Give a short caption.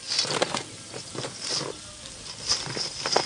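Crispy fried rabbit pakoras tipped off a metal slotted ladle onto a heap of pakoras.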